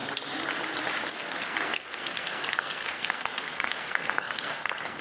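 Church congregation applauding: many hands clapping at once in a dense, steady patter.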